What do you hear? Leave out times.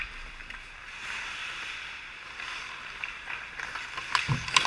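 Hockey skate blades scraping and carving across the ice, with sharp clacks of sticks and puck several times.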